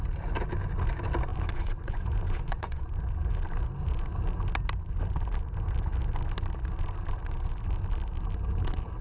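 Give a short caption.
Mountain bike riding over gravel and dirt: tyres crunching and the bike rattling and clicking.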